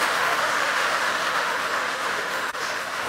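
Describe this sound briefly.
Conference audience applauding.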